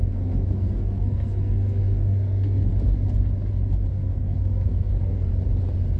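Steady low engine and road rumble heard from inside a moving vehicle.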